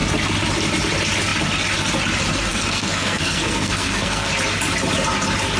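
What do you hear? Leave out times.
Small custom waterfall in a paludarium splashing steadily into the pool below, a continuous running-water sound with a low steady hum underneath.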